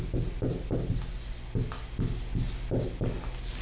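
Dry-erase marker writing on a whiteboard: a quick run of short, separate strokes.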